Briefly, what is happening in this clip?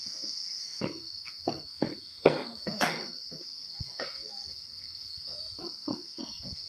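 Insects droning steadily with a high-pitched buzz, with scattered short knocks and footfalls on the dirt.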